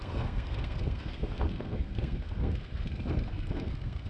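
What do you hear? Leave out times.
Heavy wind noise on the microphone of a camera riding along on a mountain bike, with steady rumble and many small knocks and rattles from the trail.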